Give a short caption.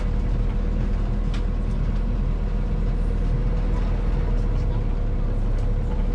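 Added ambience of a car driving, a steady engine drone.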